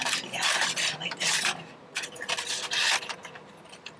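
Close-miked crunchy chewing of a Taco Bell breakfast Crunchwrap: a run of crackly crunches, a short pause about halfway, then more crunching that fades near the end.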